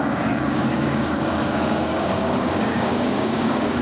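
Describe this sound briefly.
Several V8 dirt-track race cars running together around the oval, their engine notes blending into a steady drone that rises and falls as they throttle through the turns.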